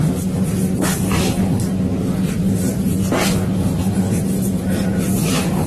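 Hands digging and squeezing into a tub of powdered gym chalk, making faint soft powdery swishes, four of them a second or two apart, over a low steady hum.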